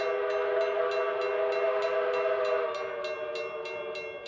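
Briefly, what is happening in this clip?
Steam locomotive chime whistle sounding several notes at once as one chord, blown long, long, short, long: the standard grade-crossing signal.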